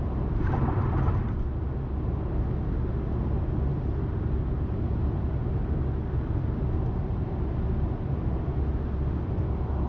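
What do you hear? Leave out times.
Steady road and tyre rumble inside a Honda Accord's cabin at highway speed.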